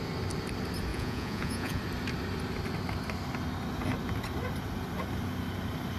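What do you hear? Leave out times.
Hitachi tracked hydraulic excavator's diesel engine running steadily under load as the machine tracks into a shallow sandy river, with scattered short knocks.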